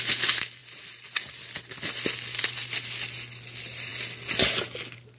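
Packaging around a coin being unwrapped by hand: crinkling and rustling in irregular bursts with small clicks, fading out near the end.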